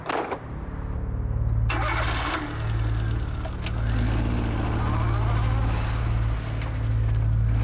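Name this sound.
car engine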